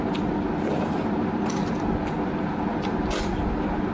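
Eating sounds from snail curry eaten by hand: scattered sharp clicks and smacks as snail shells are handled and sucked at the mouth, the loudest about three seconds in, over a steady background hum.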